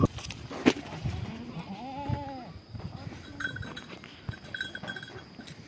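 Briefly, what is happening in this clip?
A large Kangal-type shepherd dog chewing and crunching a cooked chicken carcass.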